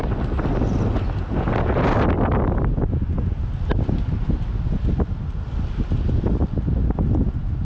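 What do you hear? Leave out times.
Wind buffeting the microphone of a bike-mounted camera on a moving road bike: a loud, steady, deep rumble with many small ticks and knocks through it.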